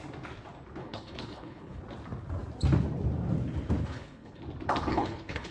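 Nine-pin bowling balls rolling down the lanes and striking pins, with a heavy thud about three seconds in and a sharp clatter about five seconds in.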